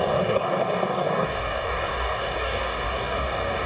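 A four-wheel-drive vehicle driving on a gravel road, tyres and engine making a steady noise; about one and a half seconds in it changes abruptly to a steady low rush of river water.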